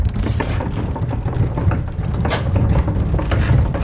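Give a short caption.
Knocking, clicking and rattling of an old, worn wooden kitchen dresser being handled, its doors and loose parts clattering.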